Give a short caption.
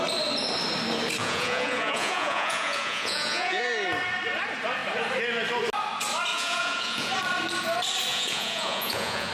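Indoor basketball game sounds: the ball bouncing on the court and players' voices, echoing in a large gym.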